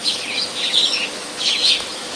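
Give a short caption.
Small birds chirping in short, repeated calls.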